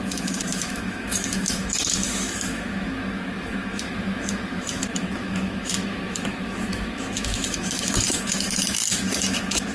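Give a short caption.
Small metal clicks and scrapes as a brass fitting is worked by hand into the rubber inner tube of a shower hose, over a low steady hum.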